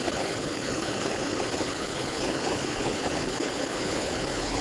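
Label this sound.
butane torch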